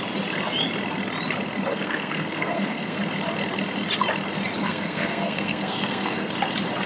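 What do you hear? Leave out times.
Mercury outboard motor on a bass boat running at idle as the boat creeps in, a steady hum.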